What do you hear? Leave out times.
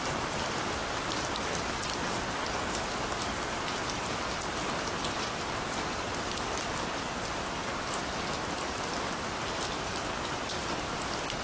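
Steady rain: a continuous hiss with many small, sharp drop ticks scattered through it.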